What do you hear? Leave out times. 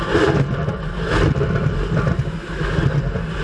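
CN freight train rolling directly overhead, heard from beneath it between the rails: a steady heavy rumble of steel wheels on rail with a constant run of clicks and clatter as the wheelsets go by.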